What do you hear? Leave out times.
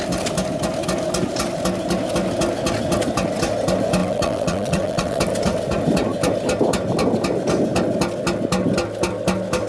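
Mietz & Weiss two-stroke stationary oil engine running at a steady speed with a regular, quick beat.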